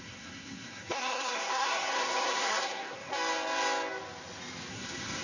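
A GE C40-8W diesel freight locomotive approaching and sounding its air horn twice: a long blast about a second in, then after a short break a shorter one. Its engine rumble and the rail noise grow louder as it draws close.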